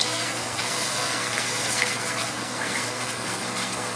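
Coolant (a 50-50 antifreeze and water mix) pouring steadily from a plastic jug into a plastic funnel, refilling the car's cooling system after a radiator swap.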